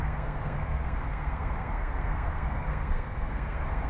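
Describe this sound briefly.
Steady low outdoor rumble with a hiss, without a clear rhythm.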